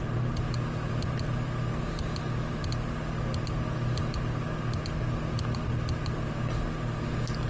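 A computer mouse clicking repeatedly to step through images, a click or a quick pair of clicks about every second, over a faint steady low hum.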